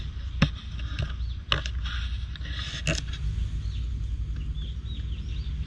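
Outdoor ambience: a steady low rumble with three sharp clicks spread over the first few seconds and faint, short high chirps.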